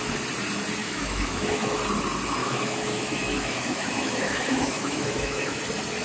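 Upright vacuum cleaner running steadily: an even rushing noise with a faint hum.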